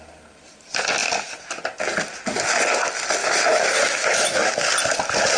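Plastic wrapping film crinkling and crackling loudly as film-wrapped parts and a plastic-covered piece of cardboard are handled, with many sharp clicks and taps; it starts about half a second in.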